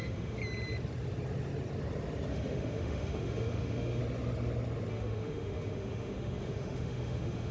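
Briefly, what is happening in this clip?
City road traffic heard from a moving motorcycle: a steady engine and road rumble.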